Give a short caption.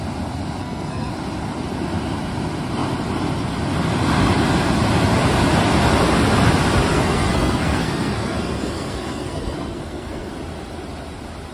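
Ocean surf.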